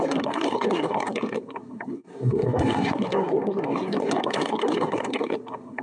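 Air bubbles rushing and gurgling underwater, in surges of about three seconds each with a short break between them; a new surge starts about two seconds in and another near the end.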